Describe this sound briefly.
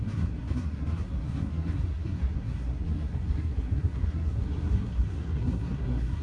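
Train rolling past on the rails: a steady low rumble.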